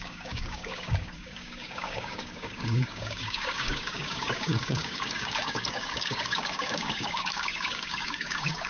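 Water trickling and splashing around a small wooden outrigger boat, with a few low knocks in the first half.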